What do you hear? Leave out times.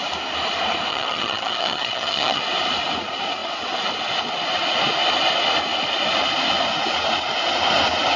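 Engine of a two-deck Amazon passenger riverboat droning steadily as it passes close, mixed with the rush of its bow wave.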